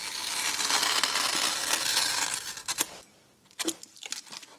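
A craft knife blade slicing through the paper paste-down along a hardcover book's gutter: a steady scratchy cutting for about three seconds that stops abruptly, followed by a few faint clicks.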